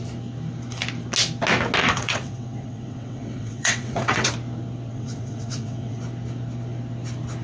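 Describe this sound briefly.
Copic alcohol marker tips rubbing and scratching on paper in quick, light strokes, with a few sharp plastic clicks as markers are handled and their caps pulled off or snapped on.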